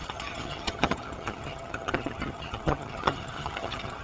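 Inside a stationary car: a low steady hum with a few scattered, separate small clicks and knocks.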